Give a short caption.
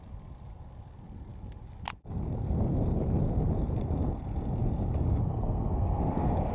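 Road bike rolling on asphalt, with wind rushing over the bike-mounted camera's microphone, a steady rushing noise heaviest in the low end.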